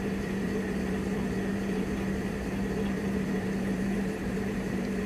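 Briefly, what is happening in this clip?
Steady, unchanging machine hum with a strong low tone, like a motor or engine running at constant speed.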